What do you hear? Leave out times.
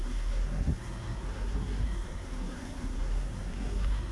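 Low, steady rumble of a slowly moving Buick car.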